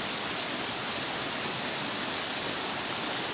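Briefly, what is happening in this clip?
Water rushing and churning over rocks and branches in a narrow inflow channel: a steady, even rush with no breaks.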